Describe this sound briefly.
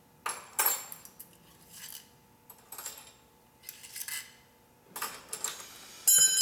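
Steel parts of a 1938 Harley-Davidson Knucklehead seat post clinking and knocking together as the assembly is taken apart by hand.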